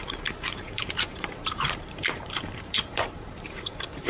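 Close-up chewing of crunchy raw vegetables from a salad: a quick, irregular run of crisp crunches, with louder crunches a little past two seconds and about three seconds in.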